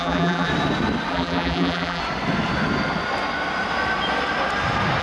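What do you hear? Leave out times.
EWS Class 66 diesel-electric locomotive's two-stroke V12 engine running as the locomotive moves slowly through the station. It gives a throbbing rumble under a whine that rises slowly in pitch.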